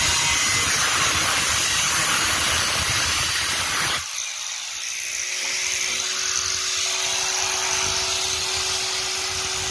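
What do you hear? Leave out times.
Angle grinder with a cut-off disc cutting into the steel shell of an empty refrigerant cylinder, running steadily under load.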